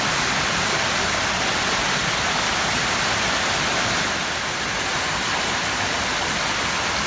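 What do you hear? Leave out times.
Steady rushing of flowing river water, an even noise without breaks.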